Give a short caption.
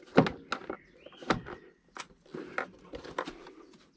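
Irregular clicks and knocks of hard plastic air-intake parts being handled and pushed into place in a Toyota GR Yaris engine bay, with rustling between them.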